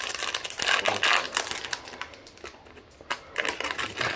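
Crinkling and small clicks of a foil Pokémon booster pack and its cards being handled, with a short quiet gap about halfway through.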